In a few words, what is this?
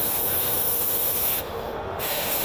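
spray can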